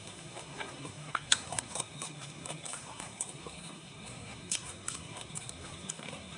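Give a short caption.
Close-up chewing of a mouthful of saucy kebab wrap, with irregular small wet clicks and smacks of the mouth. A steady low hum runs underneath.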